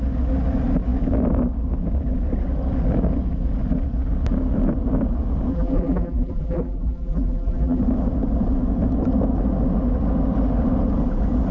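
Steady wind rush buffeting an action camera's microphone on a moving road bike, mixed with low tyre and road rumble, with a few brief knocks from bumps in the road.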